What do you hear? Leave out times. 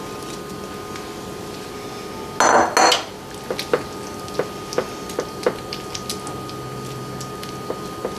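A spatula scraping and tapping against a glass mixing bowl and a ceramic baking dish, in scattered light knocks.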